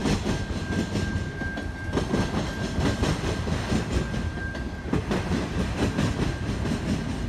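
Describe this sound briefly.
Freight train of autorack cars rolling past: a steady rumble with the clickety-clack of wheels over the rail joints, and a thin high ring that comes and goes.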